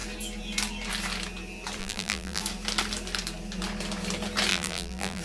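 Irregular sharp clicks and crinkly rustling of hands handling things close to the microphone, over a steady low hum.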